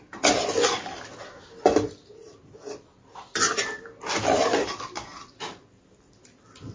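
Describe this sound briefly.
Steel ladle scraping and clinking against a steel kadai and a steel serving bowl as cooked potato-cauliflower curry is scooped out, in a dozen or so short irregular strokes with brief pauses between them.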